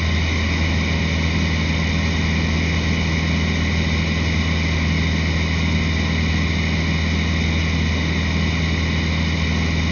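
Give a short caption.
Cessna 152's four-cylinder Lycoming engine and propeller droning steadily in cruise, heard from inside the cabin as a constant low hum.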